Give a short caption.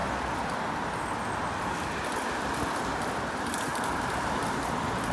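Steady road traffic noise heard while riding a bicycle along a paved sidewalk, swelling a little a couple of times as cars pass, with scattered light clicks and rattles.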